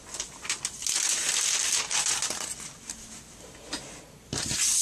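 Paper being handled: crinkly rustling of paper and adhesive sheet, in two main bursts, about a second in and again near the end.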